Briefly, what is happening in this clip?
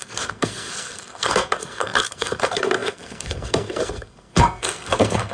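Hands working slime: a white top layer over pink slime is torn open and the slime is squeezed and folded, giving tearing, crinkling and crackling sounds.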